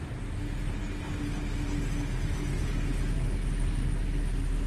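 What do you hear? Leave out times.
A train running by.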